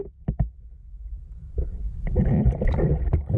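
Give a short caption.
Water sloshing and gurgling around a camera held at and just under the surface by a swimming spearfisher, an uneven, muffled low rumble with scattered knocks.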